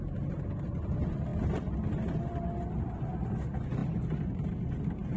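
Car engine and tyre rumble on a rough dirt road, heard from inside the cabin: a steady low rumble with a faint, slightly rising engine note and one brief knock about one and a half seconds in.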